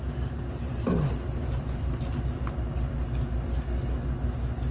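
Eating sounds: quiet chewing and light clicks of plastic forks, cups and mussel shells over a steady low hum, with a short falling voiced murmur about a second in.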